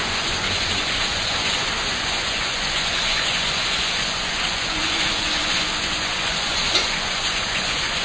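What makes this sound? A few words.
pouring water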